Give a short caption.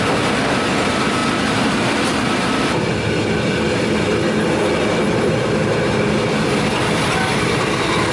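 Freight train running at speed, heard from on board a wagon: a steady loud rumble of wheels on rail with clattering over rail joints and a faint wheel whine.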